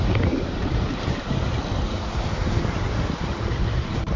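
Wind buffeting the microphone in a steady low rumble, over the wash of ocean surf.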